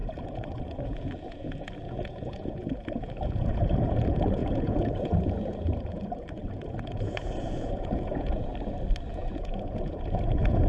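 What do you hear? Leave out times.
Scuba regulator breathing heard underwater.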